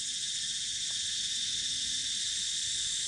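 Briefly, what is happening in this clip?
Steady high-pitched chorus of insects, a dense drone in several high bands.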